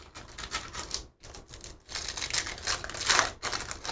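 Foil wrapper of a 2023 Topps Stadium Club baseball card pack crinkling and being torn open by hand. The rustle starts a moment in and is loudest in the second half.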